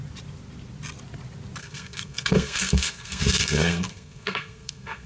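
Sneakers being handled in a cardboard shoebox: a sharp knock about two and a half seconds in, then tissue paper crinkling and rustling as a shoe is moved in the box.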